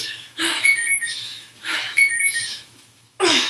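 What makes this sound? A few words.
breathing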